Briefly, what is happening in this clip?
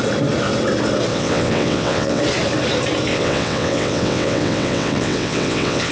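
Water running steadily from a faucet into a concrete sink. Several sharp knocks from handling plastic containers and lab ware at the counter are heard over it.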